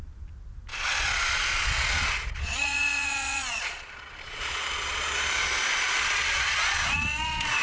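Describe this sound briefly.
Electric drive motors and gearing of a radio-controlled Liebherr wheel loader model whining as it works in sand, the pitch wavering up and down.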